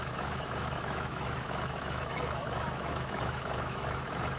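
Engine of a tracked farm machine running steadily with an even low beat.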